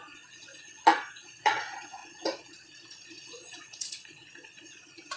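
Metal kitchenware clinking and knocking against a steel kadai, about six sharp, lightly ringing clinks spread over a few seconds, over a faint low steady hum.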